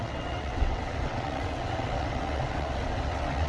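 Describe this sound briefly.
Hitachi machine-room-less passenger lift car travelling down its shaft at 2.00 m/s.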